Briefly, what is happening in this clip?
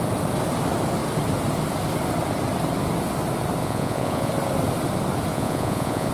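Engines of several outrigger fishing boats running steadily, mixed with the rush of rough surf breaking.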